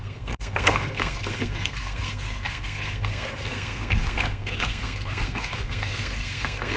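Antibacterial kitchen wipe rubbed by a rubber-gloved hand across a stainless steel cooktop: a steady scrubbing swish made of uneven strokes.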